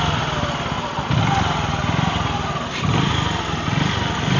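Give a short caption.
Motorcycle engine running in first gear, its loudness swelling and easing again and again.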